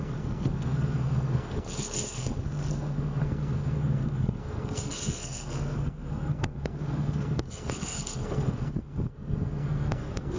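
Boat engine running slowly in gear, a steady low hum, with short hissing bursts every few seconds and a few sharp knocks in the second half.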